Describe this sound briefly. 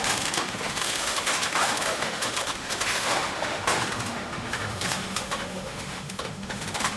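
Crushed aluminium cans being shaken out of plastic bags into a steel hopper, clattering and rattling against the metal in dense bursts, over a steady low hum of machinery.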